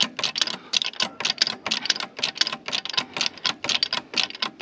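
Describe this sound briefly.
Red hydraulic bottle jack being pumped with quick, short handle strokes, giving a rapid, even run of sharp clicks as it lifts a tractor's frame.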